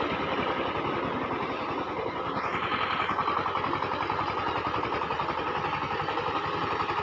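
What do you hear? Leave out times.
Single-cylinder diesel engine of a 20-horsepower SIFANG power tiller running steadily under load as its blades churn a flooded paddy field into puddle.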